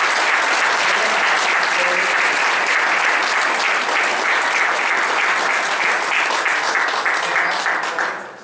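Audience applauding, steady, then dying away about eight seconds in.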